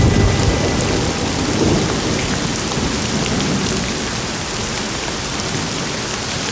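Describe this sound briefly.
Heavy rain pouring down and streaming off roof eaves.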